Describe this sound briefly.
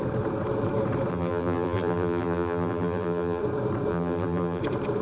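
Steady road and wind rumble from riding a bicycle on an asphalt lane: tyres rolling and wind buffeting the camera microphone.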